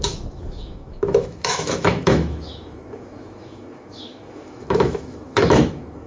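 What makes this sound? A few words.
serving spoon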